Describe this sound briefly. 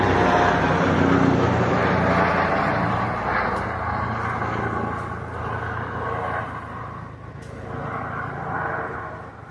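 Military helicopter flying over.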